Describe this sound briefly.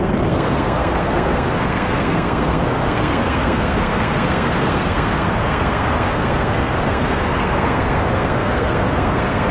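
Wind rushing over the microphone of a skydiver's camera in freefall: a steady, even noise that does not let up.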